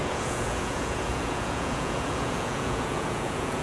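Steady machine-shop background noise: an even hiss and low rumble with no distinct machine tones or knocks.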